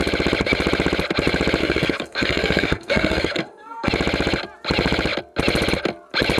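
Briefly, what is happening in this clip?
An airsoft gun firing on full-auto.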